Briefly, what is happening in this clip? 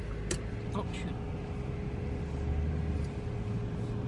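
A car driving slowly, heard from inside the cabin: a low rumble of engine and tyres.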